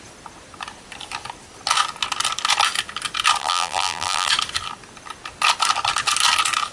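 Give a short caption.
A 2x2x2 Rubik's Cube (pocket cube) being turned fast by hand: rapid runs of plastic clicks and clacks as the layers are twisted. Short pauses come between runs.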